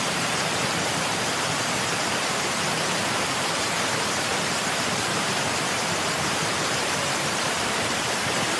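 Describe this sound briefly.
Waterfall: a steady, unbroken rush of falling water, even and hissy with no changes.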